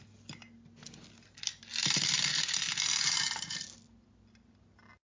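A few small clicks as a clear plastic storage box's lid is opened and handled, then about two seconds of dense rattling clatter as a boxful of tiny plastic dollhouse accessories (clear glasses, dishes, food) is tipped out onto the table. The sound cuts off abruptly near the end.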